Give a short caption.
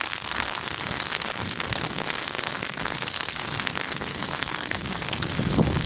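Steady rain falling on wet, muddy ground: a dense, even hiss.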